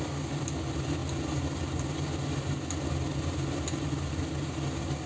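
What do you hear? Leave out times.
Steady low hum of an induction hob running under a stainless steel wok of chicken curry.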